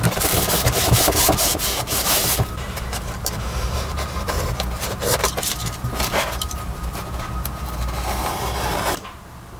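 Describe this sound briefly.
Self-adhesive vinyl foil being peeled from its backing paper and rubbed down onto a foam boat hull.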